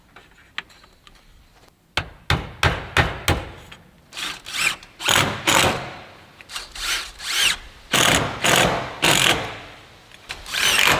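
Handheld cordless drill/driver run in a quick series of short trigger bursts, fastening metal J-channel trim beside a window.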